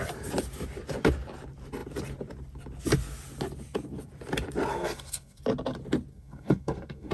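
Red plastic pry tool and fingers working at the clips of a Tesla Model 3's plastic centre-console trim panel: scattered light plastic clicks and knocks with brief scraping, the sharpest click about a second in and another near the end.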